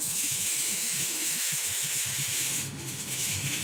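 Aluminium foil crinkling as it is folded over a whole fish into a packet: a long rustle for nearly three seconds, then shorter crackles near the end.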